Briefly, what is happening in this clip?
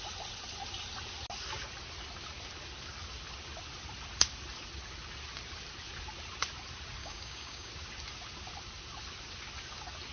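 Water trickling steadily, with a few sharp cracks from the wood fire.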